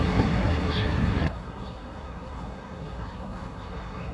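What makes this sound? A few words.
truck engine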